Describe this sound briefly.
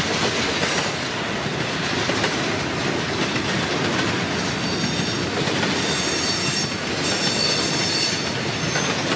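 Double-stack container freight train rolling steadily past: wheels clicking over the rail joints, with several spells of high-pitched wheel squeal in the first two-thirds.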